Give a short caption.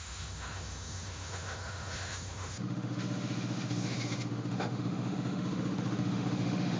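A pressurised spray wand hissing as it blasts a diesel engine piston and connecting rod clean.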